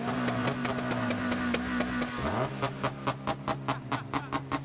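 Honda CR-X del Sol's engine revved hard and held at a steady high rev, dipping briefly about two seconds in and holding again with a fast, regular crackle, then dropping near the end.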